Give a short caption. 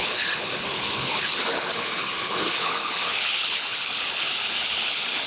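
Fine high-pressure water jet from a Mollar HPW500 electric pressure washer, sprayed through a brass AC-cleaning nozzle onto the aluminium fins of an air-conditioner evaporator coil, hissing steadily.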